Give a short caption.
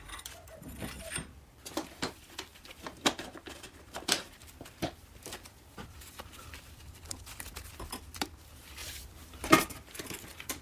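Workshop handling noise from taking apart an old Riga moped: scattered clicks, knocks and rustling.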